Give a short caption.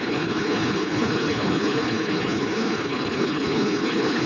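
Power drill spinning a hole saw through a boat's fiberglass hull, cutting around an old through-hull transducer to remove it.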